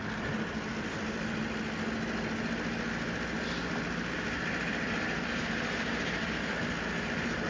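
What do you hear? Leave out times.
Car engine and road noise heard from inside the cabin.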